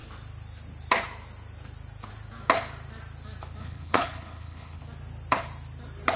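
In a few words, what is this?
chopping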